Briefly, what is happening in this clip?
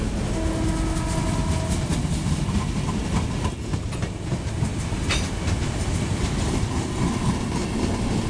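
Freight train led by an EMD G22CU diesel locomotive passing close by, with steady heavy rumble.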